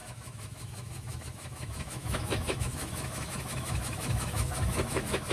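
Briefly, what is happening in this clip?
Mechanical power hammer forging a red-hot carbon-steel knife blank.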